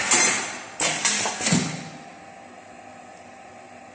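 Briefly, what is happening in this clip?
Automatic lead-bullet casting machine for double molds cycling.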